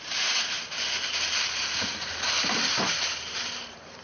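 Crinkly rustling and scraping as an ignition coil is worked out of its spark-plug well in the engine cover, in two stretches with a short break about two seconds in.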